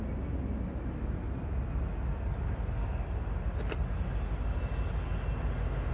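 Distant diesel freight locomotive approaching, a steady low rumble, with one sharp click about four seconds in.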